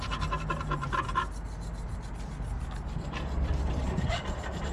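Ratchet wrench clicking rapidly while bolts are undone during oil-pan removal. A fast run of clicks stops about one and a half seconds in, and shorter spells follow near the end.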